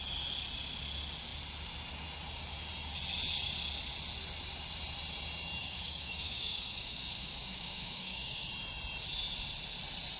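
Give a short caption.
A chorus of forest insects buzzing high and shrill.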